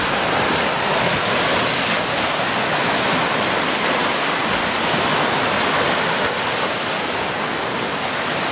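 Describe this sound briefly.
Small ocean waves breaking and washing up a sandy beach: a continuous rush of surf.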